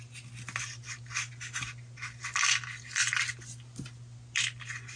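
Fingers handling a small box and tiny miniature pieces on a tabletop: a few short scratchy rustles and a click, the loudest about halfway through, over a steady low hum.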